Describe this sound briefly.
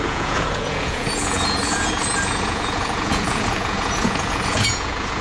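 Zetor Proxima tractor's diesel engine running steadily while it skids logs, with a few sharp knocks along the way.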